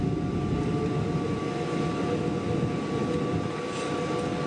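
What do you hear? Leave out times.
A Boeing 777-300ER's GE90-115B turbofan engines heard inside the cabin over the wing: a steady whine over a low rumble as the jet taxis.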